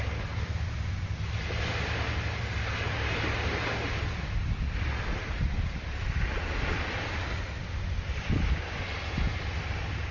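Small waves washing onto a sandy shore, the hiss swelling and fading about every two to three seconds, with wind rumbling on the microphone.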